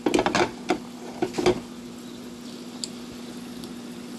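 Kitchen cooking sounds: a few sharp clicks and knocks in the first two seconds, then a steady faint hiss over a constant low hum, from a pan of broth boiling beside an electric griddle.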